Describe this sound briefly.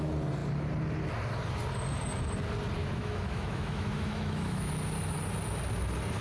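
Busy road traffic: motor scooters, cars and light trucks run and pull away past each other over a continuous bed of engine and tyre noise.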